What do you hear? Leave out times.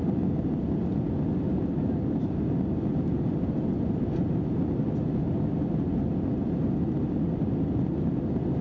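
Steady cabin noise inside an Airbus A320 in the climb: the two CFM56-5B jet engines running and air rushing past the fuselage, a deep, even drone heard from a window seat over the wing.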